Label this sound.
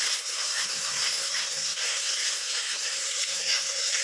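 frying food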